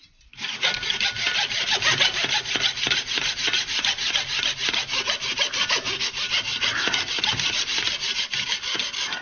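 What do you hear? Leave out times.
Hacksaw cutting through the black plastic mounting ear of a Ford Coyote drive-by-wire throttle pedal clamped in a vise: steady back-and-forth sawing strokes. A few light clicks and knocks come first.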